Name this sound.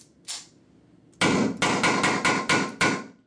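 blank pistol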